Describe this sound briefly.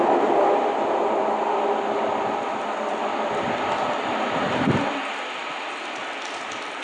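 Class 47 diesel locomotive 47840, with its Sulzer twin-bank twelve-cylinder engine, approaching and running through at speed at the head of a train of coaches.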